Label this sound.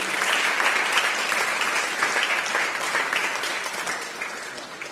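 audience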